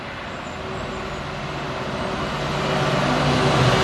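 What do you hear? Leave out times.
Class 66 diesel locomotive, with its two-stroke V12 EMD engine, hauling a container freight train as it approaches.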